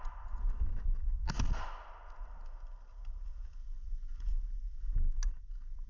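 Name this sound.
shotgun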